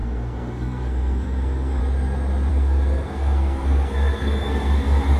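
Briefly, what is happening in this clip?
Class 158 diesel multiple unit pulling away.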